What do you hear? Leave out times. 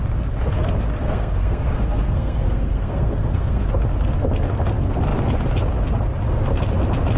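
Mercedes-Benz car driving slowly over a rough dirt and gravel track: a steady low rumble of engine, tyres and wind on the microphone, with scattered knocks and clicks from stones under the tyres.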